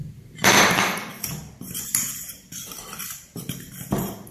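A sharp glassy knock a little over half a second in, then a metal fork scraping and clicking against a glass mixing bowl as it stirs flour, with a soft scrape or tap every half second or so.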